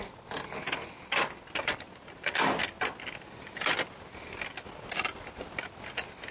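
Clear plastic table-saw blade guard assembly being handled, giving about eight light, irregular plastic clicks and knocks.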